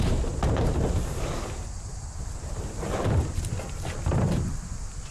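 Camping gear being unloaded from a pickup truck: a string of knocks and thumps with handling noise between them, about five in six seconds, the loudest near the end.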